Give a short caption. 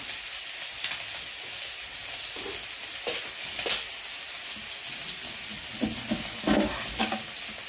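Chef's knife slicing a lemon on a wooden cutting board.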